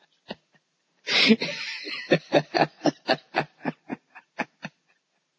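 A man laughing over a video call: a burst about a second in, then a run of short, even laughs, about four a second, that stop a second before the end.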